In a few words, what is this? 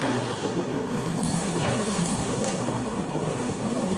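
restaurant ambience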